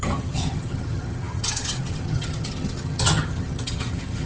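Chicken gizzards simmering in their own released juices in a pan on a gas stove, with scattered soft pops and crackles and a few louder clicks.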